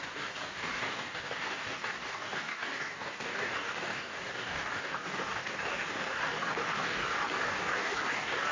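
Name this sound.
stream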